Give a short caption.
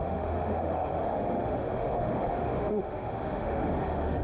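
Motorcycle riding along a street, heard from the bike: a steady low engine note under heavy wind rush on the microphone.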